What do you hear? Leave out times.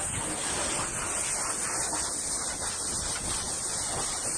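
High-pressure washer jet spraying water onto a truck's cab panels and wheel: a steady, loud hiss.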